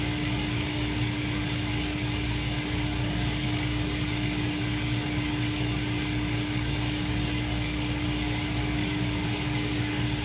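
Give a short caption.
A cobbler's shoe finishing machine running steadily, its motor and wheels giving a continuous hum with a fainter high whine.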